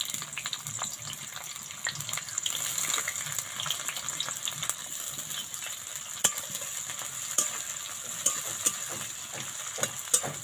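Chopped onions sizzling in hot mustard oil in a metal wok, a steady frying hiss. Scattered clicks and scrapes of a spatula stirring them come more often near the end.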